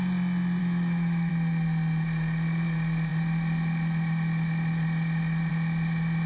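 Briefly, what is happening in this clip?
Motorcycle engine running at speed, heard from the bike itself over wind rush.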